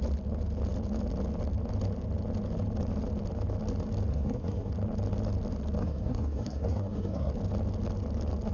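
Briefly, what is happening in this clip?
Bicycle ridden over cobblestones: a steady, heavy low rumble of the bike and camera shaking and rattling on the stones, with wind on the microphone.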